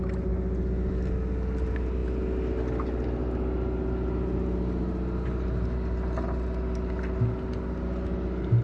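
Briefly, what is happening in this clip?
Sportfishing boat's engine running steadily, a constant low hum.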